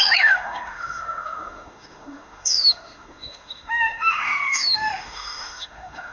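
Roosters crowing in the background, twice: near the start and again about four seconds in. Short, high, falling chirps from caged white-eyes come in between and over them.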